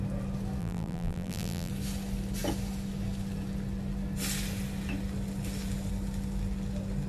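Sauce sizzling in small earthenware bowls of balut set over a gas burner, over a steady low hum. The hiss swells twice, about a second in and again past the middle, and chopsticks tap a bowl once near the middle as the eggs are turned.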